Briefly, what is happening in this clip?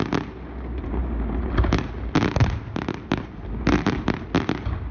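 Fireworks display shells bursting in rapid succession: a dense, continuous barrage of sharp bangs and crackling.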